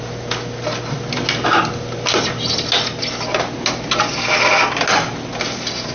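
Irregular light clicks, taps and rubbing of clear plastic tubing being fed through an opening in an Epson R2000 printer's plastic housing, a sharper tap about four and a half seconds in.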